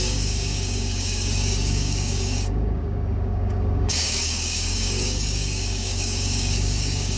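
The log loader's diesel engine runs steadily under a loud high hiss of hydraulic oil blowing over a relief valve. The hiss stops for about a second and a half near the middle, then starts again. The relief is dumping the pressure that should build on the open side of the delimber knives.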